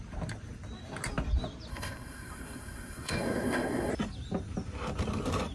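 Light metal clicks from a stovetop hot sandwich maker's handles and latch. About three seconds in comes one sharp clack as the press is opened, followed by about a second of hissing.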